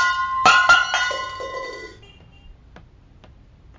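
A stainless-steel tumbler dropped on a terrazzo floor, clanging and bouncing three more times within about a second, with a ringing tone that dies away over about two seconds.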